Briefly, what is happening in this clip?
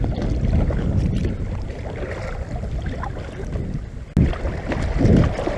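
Kayak being paddled: the paddle blades dip and splash in the water stroke after stroke, with wind rumbling on the microphone.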